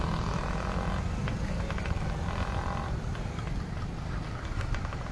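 Busy street traffic noise: a steady low rumble, with a higher engine drone swelling up about three times as vehicles pass.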